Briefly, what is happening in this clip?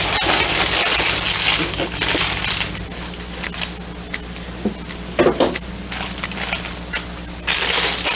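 A cardboard box being opened with a utility knife and handled, with scattered sharp clicks and scrapes.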